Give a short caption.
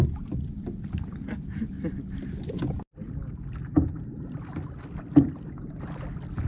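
Small wooden outrigger paddle boat rocking on the sea, with a steady low rumble of water and wind and about half a dozen scattered knocks against the hull.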